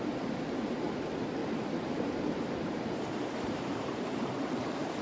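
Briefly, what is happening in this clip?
Rushing water of a flowing stream.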